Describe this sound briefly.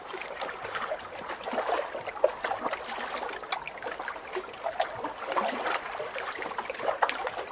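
Small lake waves lapping and splashing against shoreline rocks.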